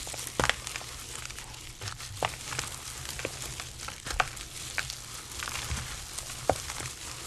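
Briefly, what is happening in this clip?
Blocks of reformed gym chalk crushed and crumbled by hand: irregular soft crunches and crackles as the chalk breaks apart and powder falls into the bowl.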